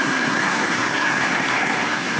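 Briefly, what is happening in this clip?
Electric mixer grinder running steadily, its motor spinning the blades through a chocolate milkshake, with a constant high whine over the churning liquid.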